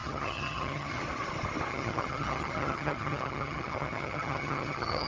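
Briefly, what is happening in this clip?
Steady rush of wind and road noise with a two-wheeler's engine running, heard from the moving bike.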